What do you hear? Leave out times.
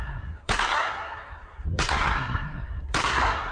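Weco Pyrocracker firecrackers (China crackers) exploding one after another.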